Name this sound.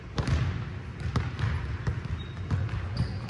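basketball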